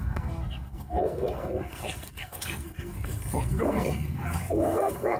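Dogs wrestling at play, giving several short barks and growls about a second apart.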